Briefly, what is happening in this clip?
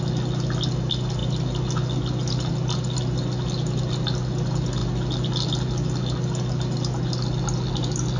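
Small liquid-circulation pump running with a steady low hum, while water trickles, gurgles and drips through silicone tubing into a glass bottle sitting in a water tank.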